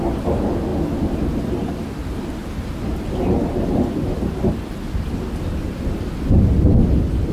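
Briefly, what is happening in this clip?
Heavy rain splashing into standing water on a flat surface, a steady hiss.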